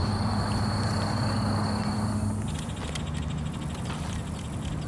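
A steady high cricket-like insect trill that stops about halfway through, over a low steady hum, followed by a few faint clicks.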